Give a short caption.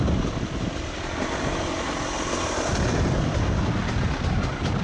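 Enduro dirt bike engine revving unevenly, rising and falling as the rider works it over rough, rutted forest trail, with knocks and rattles from the bike over the bumps.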